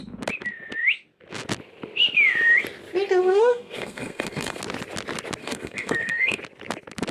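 Lutino Indian ringneck parakeet whistling: three short whistles that dip and rise, a brief wavering call a little before halfway, then a rapid run of sharp clicks through the second half.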